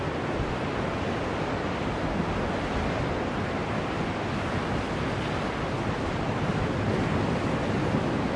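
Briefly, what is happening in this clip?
Sea waves washing against shoreline rocks: a continuous surf wash that swells and eases slowly in loudness.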